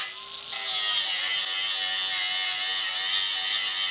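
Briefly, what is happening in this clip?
DeWalt angle grinder with a silicon carbide disc grinding mill scale off a steel beam. It gives a steady high whine over a hissing rush of disc on steel.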